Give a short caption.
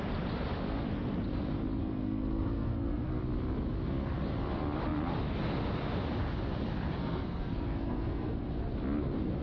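Motocross bike engine heard from the rider's helmet, revving up and down over and over as it is ridden around a dirt track.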